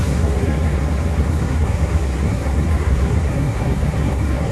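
Steady low rumble of a narrow-gauge diesel railcar in motion, heard from inside its passenger saloon: engine drone mixed with running noise from wheels and track.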